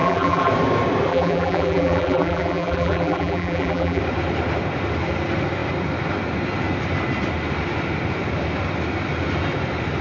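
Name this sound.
freight train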